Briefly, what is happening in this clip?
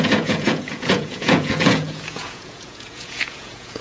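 Screwdriver backing screws out of a motherboard in a steel server chassis. Three long stretches of rapid clicking and scraping, with short pauses between.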